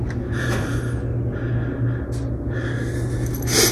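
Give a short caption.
A steady low hum under short clicks and rustles of hands handling parts at a gas furnace's inducer motor.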